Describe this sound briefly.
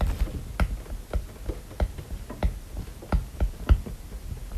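A stylus tip tapping and clicking on a tablet's glass screen while handwriting.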